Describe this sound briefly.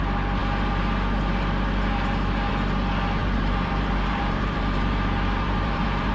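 Kubota compact tractor's diesel engine running steadily as the tractor is driven.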